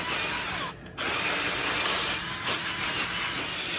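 Cordless drill spinning a round scrub-brush attachment against carpet, a steady whir with the bristles scrubbing the pile while cleaning a stain. It cuts out briefly about a second in, then starts again.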